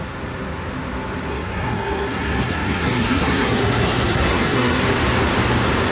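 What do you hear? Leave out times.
ČD Cargo class 365 electric locomotive passing close with a freight train. The rumble swells as it approaches and peaks as the locomotive goes by, with a steady hum and two brief high hisses. The rumble of the covered freight wagons rolling past follows and carries on.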